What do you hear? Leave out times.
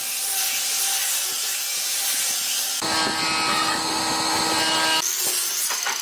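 An angle grinder with a sanding disc sanding pine, a steady high hiss of abrasive on wood that runs in several stretches with short breaks.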